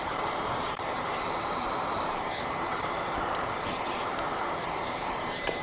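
Vacuum cleaner running steadily, its dusting-brush attachment drawing dust out of an open power supply, a rush of air with a faint high whine over it. One light tap near the end.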